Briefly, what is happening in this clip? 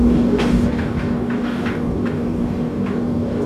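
Several short noises from a set of squats on a home squat machine, over a steady low hum.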